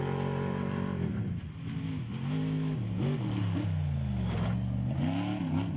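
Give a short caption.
Off-road race vehicle engines running hard.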